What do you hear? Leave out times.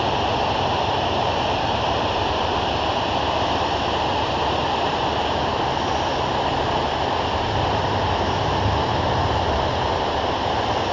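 Steady, loud rush of water pouring over a low dam spillway into the river below.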